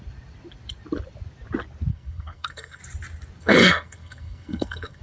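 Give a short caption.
A person gulping a drink down from a tall can, with a series of small swallowing and slurping sounds.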